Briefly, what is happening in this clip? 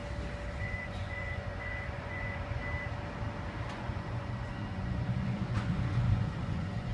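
Suzuki Swift's engine running through an aftermarket titanium exhaust.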